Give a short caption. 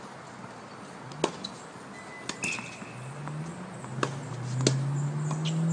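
Tennis balls being struck by rackets and bouncing on a hard court.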